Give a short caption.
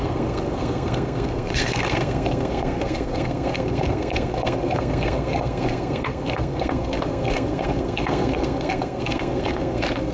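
Small screws being turned by hand with a screwdriver into a plastic RC-truck chassis.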